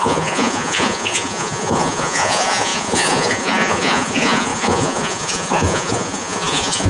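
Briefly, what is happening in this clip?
A person eating with bamboo chopsticks from a stainless-steel bowl: chewing, slurping and smacking of hot food, with many short ticks and clinks of chopsticks against the metal bowl throughout.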